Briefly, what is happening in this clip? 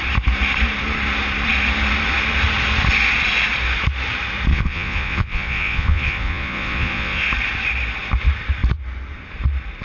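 BMW F800GS parallel-twin engine running as the motorcycle rides a gravel dirt track, heard from a helmet-mounted camera with heavy wind buffeting and irregular sharp knocks from the rough ground.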